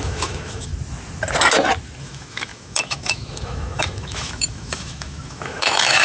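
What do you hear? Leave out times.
Coffee being made with metal camp gear.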